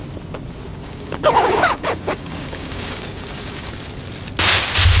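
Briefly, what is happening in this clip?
Soft rustling of a windproof jacket being put on and settled.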